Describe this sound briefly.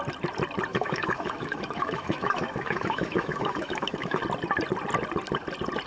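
A scuba diver breathing through a demand regulator, heard from an underwater camera housing. Hissing inhalations alternate with noisy gushes of exhaled bubbles, about five slow breaths in all.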